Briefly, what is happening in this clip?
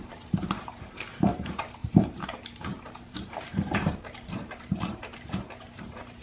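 Great Dane chewing and gnawing a raw deer shank bone: irregular crunching and clicking of teeth on bone and meat.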